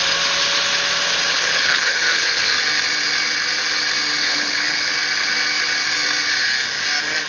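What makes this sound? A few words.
angle grinder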